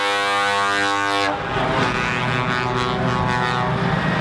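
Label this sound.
air horn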